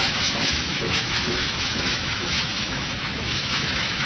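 GWR Castle class 4-6-0 steam locomotive 5029 Nunney Castle pulling out with its train: a loud, steady rush of steam and exhaust noise.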